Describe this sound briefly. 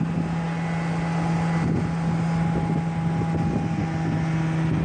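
Airbus A220 airliner's geared turbofan engines during touchdown and the landing roll, a steady low hum under gusty wind buffeting on the microphone.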